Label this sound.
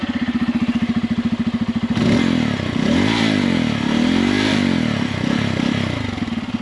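motorcycle exhaust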